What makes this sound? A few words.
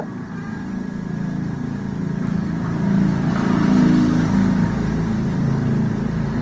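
vehicle engine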